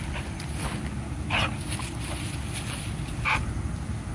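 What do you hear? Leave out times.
Two dogs tugging at a stick held between their mouths, faint dog sounds throughout.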